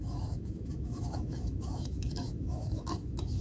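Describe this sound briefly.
A camping mug being scrubbed clean by hand, with rubbing, scraping and light clinking in two spells.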